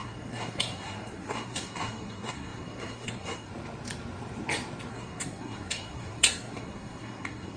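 Eating sounds: a person chewing rice in green tea, with scattered short clicks and smacks of the mouth and of a wooden spoon and chopsticks against a ceramic bowl, about one or two a second and irregular.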